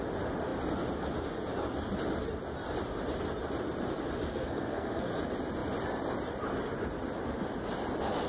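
Inside an R68 subway car running at express speed: the steady noise of wheels on the rails, with light clicks of the wheels passing over rail joints.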